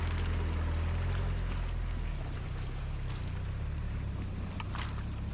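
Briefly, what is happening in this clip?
Off-road 4x4's engine running under load, its revs rising and falling as it drives through snow, with a rushing noise of tyres and snow throughout.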